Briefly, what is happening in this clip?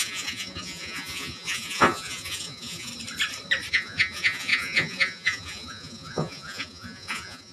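A knife cutting and scraping a halved bitter gourd, with scattered short cutting strokes and a few scratchy scrapes, over a steady high insect drone.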